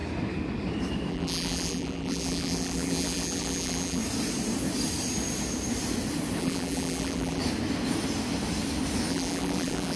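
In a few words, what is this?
subway train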